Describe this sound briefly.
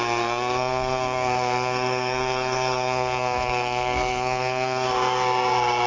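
Stihl 070 two-stroke chainsaw running at full throttle as it rips lengthwise through a log to cut boards, its engine note wavering slightly under load.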